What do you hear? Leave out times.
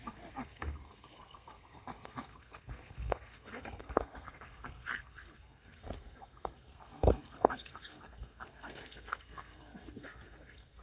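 A flock of domestic ducks quacking now and then, scattered short calls at a low level.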